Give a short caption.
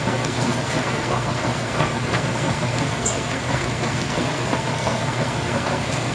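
Steady rain falling through woodland, an even hiss, over a steady low hum.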